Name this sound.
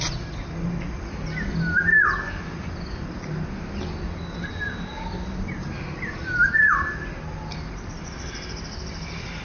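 bird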